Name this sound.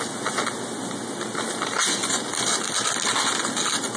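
kitten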